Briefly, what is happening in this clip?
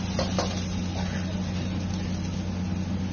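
Oil sizzling in a wok over a gas burner, under a steady low hum.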